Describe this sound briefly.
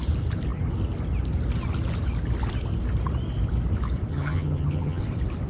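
Shoreline ambience: a steady low rumble of wind and gentle water on calm bay shallows, with faint, short bird chirps scattered through.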